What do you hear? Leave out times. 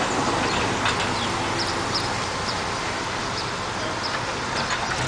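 Steady outdoor background noise.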